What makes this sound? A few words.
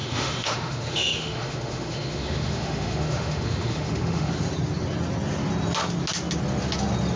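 vehicle engine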